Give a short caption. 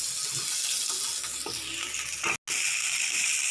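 Onion rings frying in hot oil in a metal wok.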